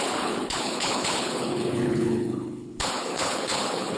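Two pistol shots from a CZ SP-01, about two and a quarter seconds apart, over a loud continuous noisy background.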